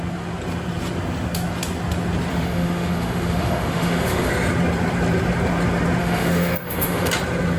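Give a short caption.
Pillar drill press running with a steady motor hum that grows louder as its bit bores bolt holes through the flange of a cast brake drum, with scattered short metallic clinks.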